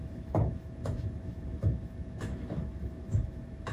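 Spoon stirring stiff bread dough in a stainless steel mixing bowl, giving a handful of faint, irregular clicks and knocks against the bowl. The dough is getting harder to stir as the flour is worked in.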